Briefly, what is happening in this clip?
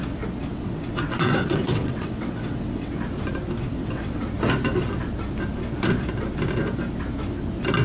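Sprue nippers snipping plastic model parts off a kit sprue: sharp, irregular clicks, a dozen or more scattered throughout, some coming in quick clusters.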